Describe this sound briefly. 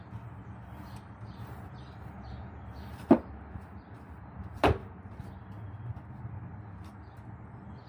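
Push broom sweeping a wet tiled terrace, its bristles making faint scratches.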